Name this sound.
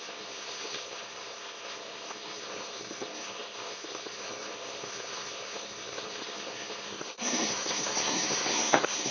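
boat wake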